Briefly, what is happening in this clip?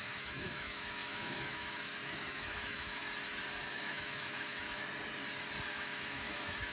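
Pressure washer running, its lance spraying water to rinse a freshly sealed car body panel.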